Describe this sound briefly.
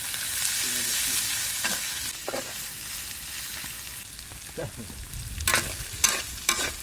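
Vegetables, chilies and herbs sizzling in hot oil in a steel wok, stirred with a metal spatula that scrapes and clacks against the pan.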